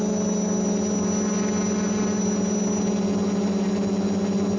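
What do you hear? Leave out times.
The four electric motors and propellers of an F450 quadcopter in flight, heard from the camera mounted on its frame: a loud, steady buzzing hum.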